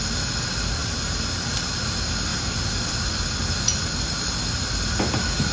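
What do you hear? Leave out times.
Steady hiss of food cooking in a pan on the stove, with a few faint clicks.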